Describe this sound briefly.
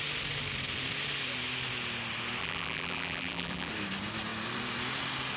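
Light super stock pulling tractor's engine running at full throttle under load while dragging a weight-transfer sled.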